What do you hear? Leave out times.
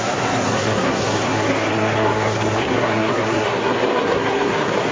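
A small aluminium motorboat's engine runs steadily at speed, its note shifting slightly in pitch a few times. Water rushes and splashes against the hull throughout.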